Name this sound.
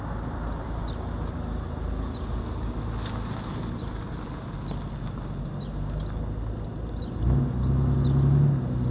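motor vehicle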